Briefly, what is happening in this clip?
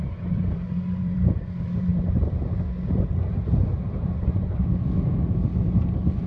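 Suzuki 40 hp outboard motor running steadily with the boat under way at speed, a constant engine hum over rushing water, with heavy wind buffeting on the microphone.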